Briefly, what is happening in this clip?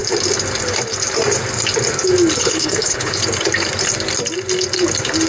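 Cooking oil sizzling in a frying pan around garlic cloves, ginger and a dried chili, with a steady hiss and scattered sharp crackles and pops. Tongs touch the pan now and then.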